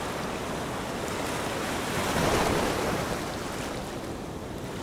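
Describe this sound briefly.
Ocean surf.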